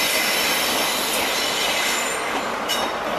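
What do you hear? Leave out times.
A Great Western Railway HST with Class 43 power cars running slowly past at the platform, rumbling over the rails with high-pitched squealing from its wheels.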